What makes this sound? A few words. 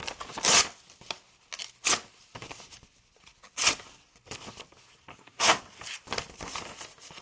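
paper cutting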